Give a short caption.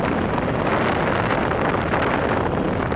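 Dirt bike engine running as the bike climbs a rough trail, its revs rising and falling, with scattered knocks and rattles from the rocky ground.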